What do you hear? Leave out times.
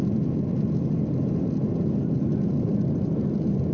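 Steady low cabin noise of a jet airliner in flight, heard from inside the cabin: engine and airflow noise at an even level, without change.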